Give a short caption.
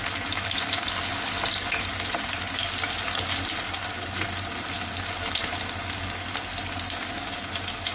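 Potato-and-paneer tikkis shallow-frying in hot oil in a pan: a steady sizzle dense with small spitting crackles.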